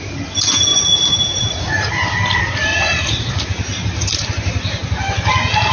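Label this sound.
rooster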